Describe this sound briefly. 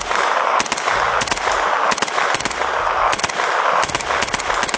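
HK SP5 9mm pistol firing a long string of rapid shots through a binary trigger, which fires on both the pull and the release of the trigger. Many of the shots come in quick pairs.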